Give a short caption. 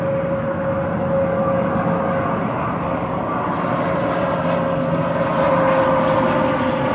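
Fokker 50 twin-turboprop airliner on landing approach, its engines and propellers running. A steady whine slowly drops in pitch while the noise grows louder as it comes closer.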